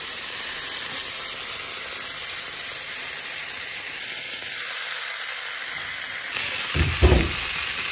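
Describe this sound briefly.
Meat rolls (involtini) sizzling as they fry in hot fat in a pan, a steady frying hiss, while being turned with metal tongs.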